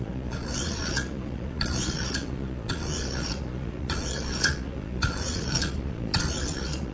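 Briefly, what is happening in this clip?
A 4-inch Henckels paring knife's steel edge stroked along a 300-grit sharpening stone on a KME guided sharpening system.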